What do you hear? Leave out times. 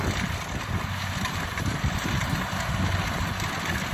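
A Kubota DC70 rice combine harvester's diesel engine runs steadily while the machine cuts and threshes lodged rice, with wind buffeting the microphone.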